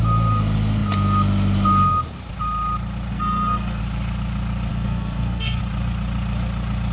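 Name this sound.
concrete mixer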